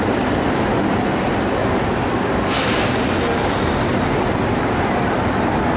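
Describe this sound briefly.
City street traffic.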